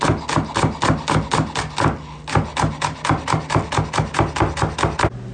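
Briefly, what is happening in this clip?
Chef's knife chopping red chillies and green onion on a wooden cutting board.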